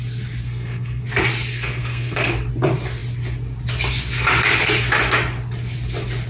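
Paper magazine pages rustling and crinkling as a page is turned and the magazine is handled, in several irregular bouts, over a steady low hum.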